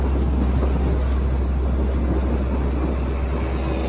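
Motorcycle riding at a steady cruising speed: a steady low engine drone under even road and wind noise.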